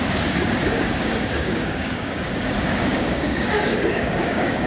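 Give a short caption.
Canadian National freight train's cars rolling past close by.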